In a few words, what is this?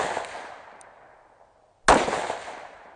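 pistol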